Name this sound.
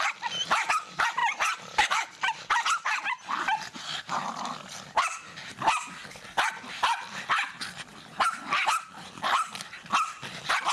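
dog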